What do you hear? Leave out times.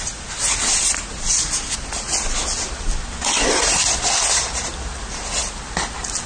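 A small cardboard box being opened and its contents handled: scattered rustling and crinkling of cardboard, paper and plastic wrap.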